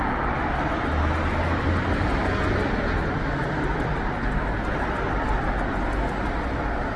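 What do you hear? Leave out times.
City street traffic.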